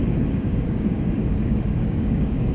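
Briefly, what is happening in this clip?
Cabin noise of an Airbus A320-family airliner descending on approach, heard from a window seat: jet engines and rushing air as a low, even rumble that holds steady throughout.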